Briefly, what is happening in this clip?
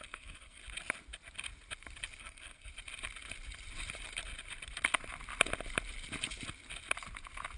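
Mountain bike descending a rough dirt trail: tyres running over dirt and stones, and the bike rattling with frequent sharp knocks over bumps. There is a low rumble of wind on a GoPro's microphone.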